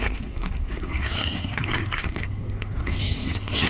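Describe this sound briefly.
A car key in a small leather key case jangling and clicking as the case is handled, opened and set down. There is a string of sharp clicks from the key and the case's press-stud snaps, with light rustling between them.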